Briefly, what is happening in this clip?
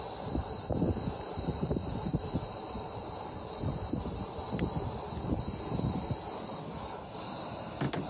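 Portable gas camping stove burner running steadily at full heat under a pot of water, a constant hiss with a steady high whistling tone, with uneven low rumbling beneath it. A few faint clicks.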